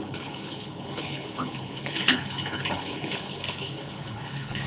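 A spatula stirring lumps of rock sugar into agar-agar liquid in an aluminium wok, with a few light knocks and scrapes against the pan, one a little louder about two seconds in.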